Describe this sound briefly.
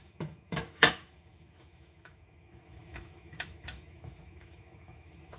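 A cooking utensil knocking and clinking against a metal pan while stirring chunky chicken and potatoes.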